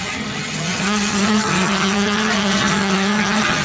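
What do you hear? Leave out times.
Motocross bike engines revving up and down during a race, pitch rising and falling with each throttle change.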